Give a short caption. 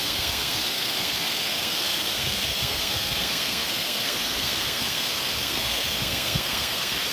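Steady rush of a tall waterfall heard from close by, with wind buffeting the microphone.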